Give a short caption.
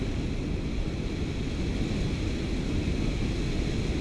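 Wind buffeting the camera's microphone in flight under a tandem paraglider.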